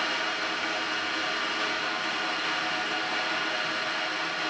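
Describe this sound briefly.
Blanchard 18-36 vertical rotary surface grinder running under power: a steady mechanical hum with several fixed tones over a hiss, unchanging throughout.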